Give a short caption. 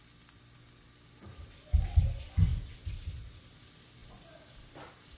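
Salmon fillets sizzling steadily in hot olive oil in a cast iron skillet.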